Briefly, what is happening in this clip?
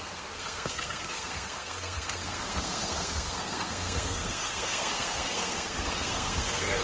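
Wind buffeting the microphone over the rush and splash of water along a Hobie 16 catamaran's hulls under sail.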